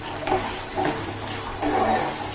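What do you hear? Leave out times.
Rice simmering in sugar syrup in a pan, the syrup bubbling steadily with many small pops.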